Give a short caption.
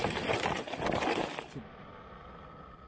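An electric dirt bike pushing through mud and brush.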